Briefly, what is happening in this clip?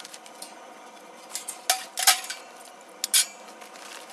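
Steel camping-stove parts clinking and knocking against each other as they are packed into a fabric carry bag.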